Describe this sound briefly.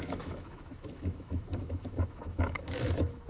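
Trolling motor propeller nut being loosened with a hand tool.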